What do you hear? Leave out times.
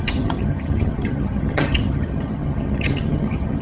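Close-miked wet chewing, biting and lip-smacking of someone eating pork hock braised in Coke by hand, heard as many short sharp smacks and clicks scattered irregularly. A steady low hum runs underneath.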